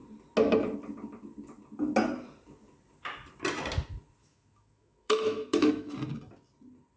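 Wooden spoon scraping and knocking in an aluminium pressure-cooker pot as chicken is stirred in broth, in separate clattering bouts. Toward the end the pressure-cooker lid clatters as it is handled and fitted onto the pot.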